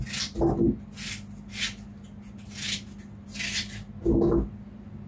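Potato being pared and cut with a small kitchen knife: a few short scraping strokes about a second apart. A few short low-pitched sounds come near the start and again about four seconds in, over a faint steady hum.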